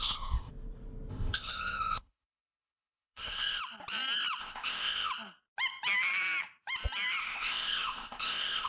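Otters squeaking shrilly for about two seconds. After a short gap comes a run of about a dozen short, high, arching calls from young macaques, each well under a second long, coming in quick succession.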